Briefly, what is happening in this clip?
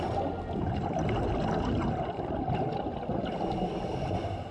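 Water gurgling and sloshing: a muffled, uneven rush of noise without clear tones.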